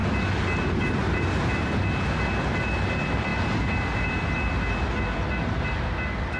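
Road traffic, a steady stream of cars driving past, with a low rumble of tyres and wind. A faint high-pitched ringing tone keeps breaking off and resuming.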